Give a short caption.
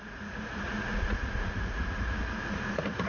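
Workshop sounds during transmission work.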